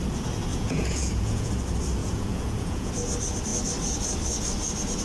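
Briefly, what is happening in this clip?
Pencil scratching on paper as a portrait is sketched, faint, in stretches of strokes with short pauses, over a low steady hum.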